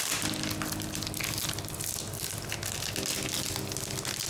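Plastic cling film crinkling and crackling as gloved hands peel it off a sous-vide-cooked salmon roll, with a louder burst of crinkling at the start and again near the end. The film clings a little from the cooking heat.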